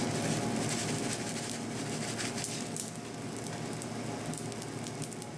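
Pop Rocks popping candy crackling on the icing of a candy pizza: a dense, steady run of tiny pops and clicks over a low hum.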